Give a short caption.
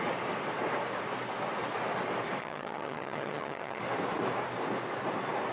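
Steady noisy din with faint irregular crackles, from a distant burning building in which fireworks are going off.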